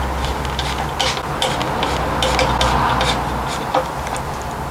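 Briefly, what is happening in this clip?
Hex key turning the mounting bolt through a Fox rear shock's eyelet, making small irregular metal clicks and light scraping, over a steady low hum.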